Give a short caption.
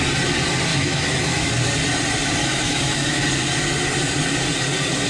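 Baldwin steam locomotive standing with steam up: a steady hiss of steam over a low hum.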